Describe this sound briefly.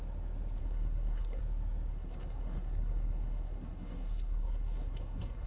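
Steady low rumble of a car idling, heard from inside the cabin, with quiet chewing and a few sharp clicks and rustles of food being handled.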